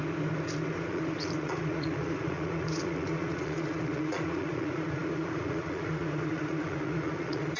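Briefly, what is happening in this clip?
Bay leaf, dried red chillies and nigella (black cumin) seeds sizzling in hot mustard oil in a wok, over a steady low hum.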